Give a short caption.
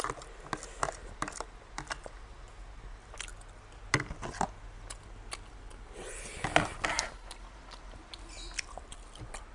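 Close-miked eating: a metal fork clicking and scraping against a plastic food container as the last of the ramen is gathered up, with chewing and mouth noises. Many short sharp clicks run throughout.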